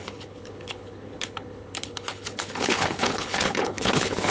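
Paper instruction sheets being handled and unfolded: irregular rustling and crinkling with sharp crackles, busier in the second half.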